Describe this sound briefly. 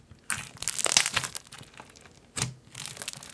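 Jelly slime with jelly cubes and sugar scrub beads being poked, stretched and squeezed by hand: irregular crackling, popping and squelching, with the jelly cubes crunching as they are squished.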